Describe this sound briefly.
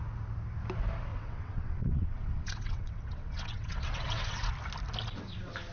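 Liquid sloshing and trickling in plastic buckets and a jug as they are handled.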